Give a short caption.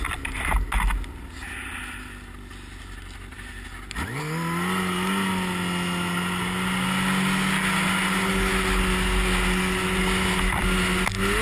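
Yamaha RX-1 snowmobile's four-stroke four-cylinder engine running under way, its pitch rising and falling with the throttle.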